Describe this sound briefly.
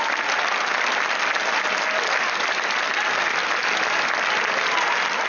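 Sustained audience applause, steady throughout.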